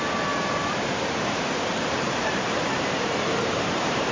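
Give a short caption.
Whitewater rapids of a fast, muddy river pouring through a rock gorge: a loud, steady roar of rushing water.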